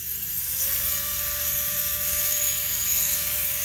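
High-speed rotary carving handpiece with a taper burr fitted, switched on and spinning up with a rising whine that levels off about a second in, then running free at a steady high pitch.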